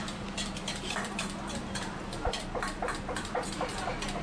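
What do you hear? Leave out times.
Kitchen clatter at a food stall: frequent short clinks and knocks of metal bowls, utensils and dishes over a steady low hum.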